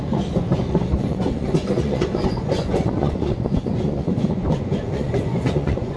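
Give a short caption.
Passenger train running, heard from the open doorway of a coach: a steady rumble of wheels on rail with the clickety-clack of wheels over rail joints and many short, irregular clicks.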